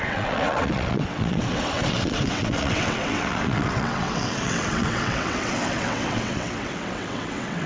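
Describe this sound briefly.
Boeing 737 airliner's jet engines, a steady rushing noise as it passes low on landing approach, with wind knocking on the microphone a few times.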